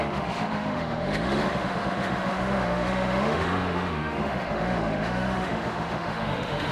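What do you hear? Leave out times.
A 100cc two-stroke motorcycle engine being ridden, revving up and falling back over and over.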